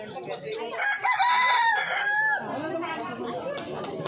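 A rooster crowing once, starting about a second in and lasting about a second and a half, its call held and then falling in pitch at the end.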